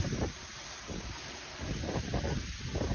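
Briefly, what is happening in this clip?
High-pressure washer jet hissing steadily as the inside of a refrigerated semi-trailer is sprayed out, with water spattering and irregular low thuds.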